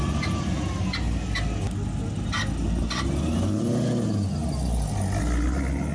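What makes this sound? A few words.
car engine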